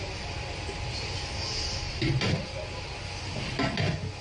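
Kitchenware knocks: a steel plate clatters onto the wire steaming rack inside a wok about two seconds in, then the wok's glass lid clinks down into place near the end, setting the fish to steam.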